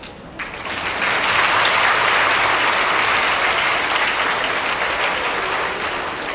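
A children's string ensemble's last held notes die away. About half a second in, a large audience breaks into applause that swells quickly, then slowly tapers off.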